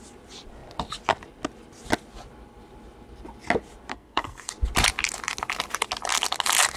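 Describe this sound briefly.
A few light clicks as trading cards are handled.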